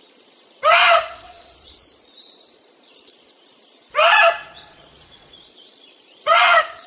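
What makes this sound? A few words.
muntjac deer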